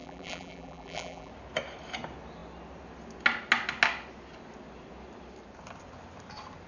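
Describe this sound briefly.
Hand screwdrivers turning out small rusty screws from an old ship's compass's metal bowl and clamp ring, with scattered clicks, scrapes and light metal clinks as the tools and parts are handled.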